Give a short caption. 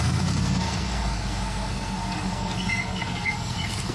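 Rock crawler's engine revving under load as it climbs over rocks.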